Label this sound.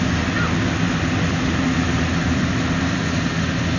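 combine harvester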